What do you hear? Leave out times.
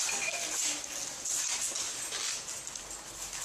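Steel rapier blades clashing and scraping in a fencing bout.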